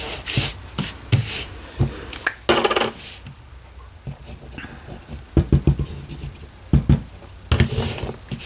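Hands rubbing and smoothing taped cardstock panels flat on a table, short scratchy rubs of paper under the palms. A few dull knocks about five and a half and six and a half seconds in as a glue bottle is handled and set against the table.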